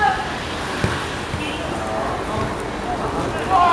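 Voices on an open football pitch, with a single dull thud about a second in: a football being struck for a free kick.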